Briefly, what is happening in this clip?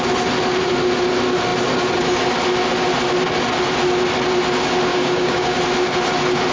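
A rack of server computers running, their cooling fans giving a steady whirring rush with a steady pitched whine in it.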